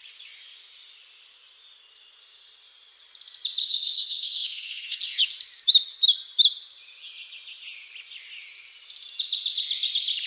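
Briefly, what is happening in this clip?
Birds chirping and twittering in a dense chorus.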